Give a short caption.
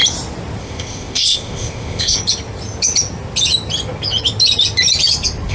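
Lovebirds chirping.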